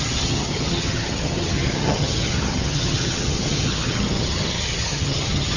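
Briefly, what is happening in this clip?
Spray gun on an extension wand hissing steadily as it sprays coating paint onto concrete roof tiles.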